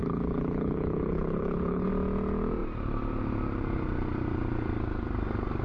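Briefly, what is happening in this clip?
Yamaha Ténéré 700's parallel-twin engine running under way. Its revs climb in long rising sweeps and drop back sharply several times, over a steady low rumble of riding.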